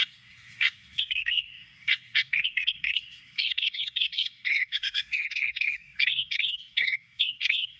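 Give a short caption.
Sooty-headed bulbul (kutilang) singing continuously: a dense run of quick chirps and short whistled phrases with hardly a pause.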